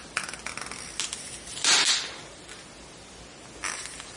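Duct tape being pulled off the roll and wrapped around a short piece of PVC pipe: a few faint crackles, then two sharp snapping rips close together about two seconds in, and a softer one near the end.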